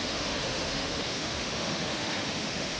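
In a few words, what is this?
stream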